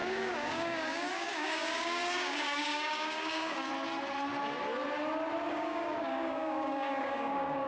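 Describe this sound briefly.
Two drag-racing motorcycles at full throttle down the strip. The engines run high and loud, their pitch climbing and dropping back with the gear changes.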